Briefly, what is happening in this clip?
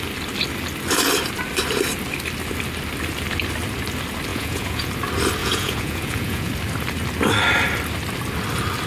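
A person slurping noodles from a steel bowl.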